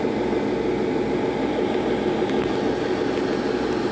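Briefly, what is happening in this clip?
Steady motor hum with a hiss, and a few faint clicks scattered through it.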